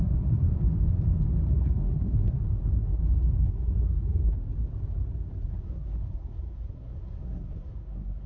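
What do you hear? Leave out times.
Road and engine noise of a moving car, heard inside the cabin.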